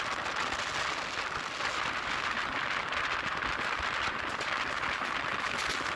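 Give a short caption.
Steady rushing noise from a fast-moving Indian Railways passenger train, heard from an open coach door or window: wind buffeting the microphone mixed with the wheels running on the rails. Many small irregular clicks and knocks run through it.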